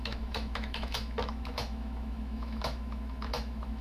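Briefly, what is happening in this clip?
Computer keyboard keystrokes: irregular single clicks and short runs of key presses, with pauses between, over a steady low hum.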